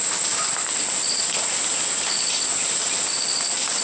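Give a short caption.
Countryside ambience: a steady high-pitched insect drone.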